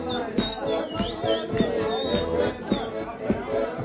Wrangelkiez, Berlin, Deutschland - kvartira 03